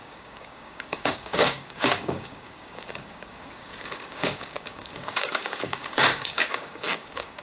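Cardboard shipping box being handled while its packing tape is cut and picked at: irregular scrapes, crinkles and knocks of tape and cardboard, the sharpest a crack about two-thirds of the way through.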